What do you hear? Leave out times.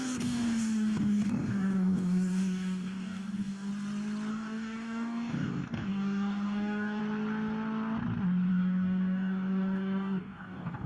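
Lancia Delta Integrale HF hill-climb car under hard acceleration, its turbocharged four-cylinder engine running at high revs.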